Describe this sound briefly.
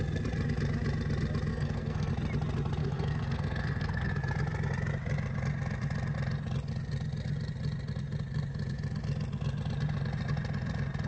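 Twin-turbo LS V8 in a Chevy II Nova drag car idling steadily, its low, even exhaust note loud throughout, with a faint wavering whine above it.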